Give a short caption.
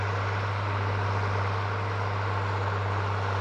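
Landini Legend 130 tractor's six-cylinder diesel engine running steadily at constant speed while the tractor works loose tilled ground, with a deep, even hum and no change in pitch.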